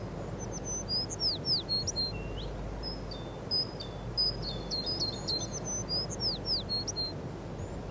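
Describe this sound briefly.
Songbirds chirping and calling in quick, busy phrases of short high notes and falling whistles, over a steady low outdoor background noise.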